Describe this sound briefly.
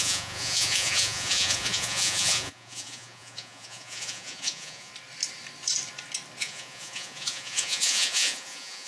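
Gears and small steel parts of a Boxford lathe apron clinking and clicking against each other and the housing as they are fitted by hand: many short, sharp metallic clicks and taps.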